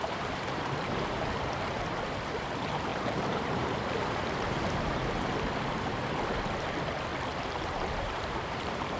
六塊厝, Tamsui Dist., New Taipei City - the waves and stream sound
Sound of the waves, stream sound
Zoom H2n MS+XY
New Taipei City, Tamsui District, April 2016